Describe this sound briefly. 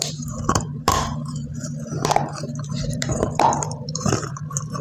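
Baked clay rolls being bitten and chewed: a long run of sharp crunches and crackling clicks.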